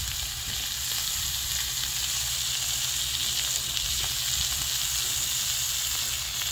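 Pork belly slices sizzling steadily on a hot stone slab over charcoal, fat frying with a few small crackles.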